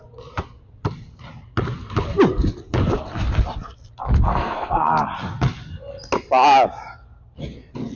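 Basketball dribbled on a hardwood gym floor: a quick, uneven run of sharp bounces in the first half.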